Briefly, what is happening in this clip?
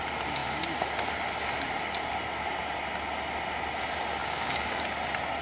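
Gas cartridge stove with a radiant heater cap burning, a steady hiss of the flame, with a few faint ticks.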